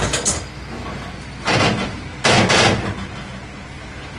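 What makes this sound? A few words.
frying pan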